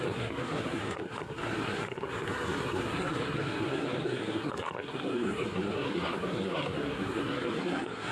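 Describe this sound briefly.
A small motorcycle engine running at road speed while riding, with wind rushing over the microphone and road noise.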